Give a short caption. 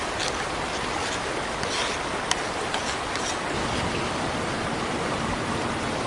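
A wooden spoon stirring thick sauce in a wooden bowl, giving a few soft scrapes and taps, over a steady rushing outdoor hiss.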